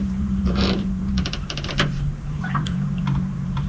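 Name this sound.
boat motor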